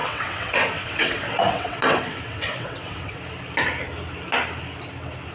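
Metal spatula stirring a watery onion-capsicum sauce in a metal kadai, clinking and scraping against the pan about once a second, over a low sizzle of the simmering sauce.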